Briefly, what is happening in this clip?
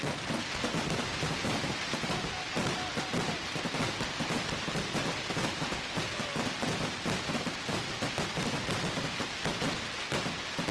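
A fireworks display at full intensity.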